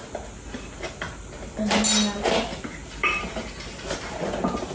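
Metal measuring spoons clinking and tapping against a canister, box and mixing bowl while dry ingredients are measured out: a few separate light clinks, the loudest about two seconds in.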